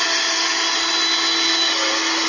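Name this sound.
router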